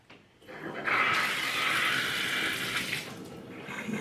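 Shower turned on: water starts running about a second in and continues steadily from the shower head, after a few small handling clicks.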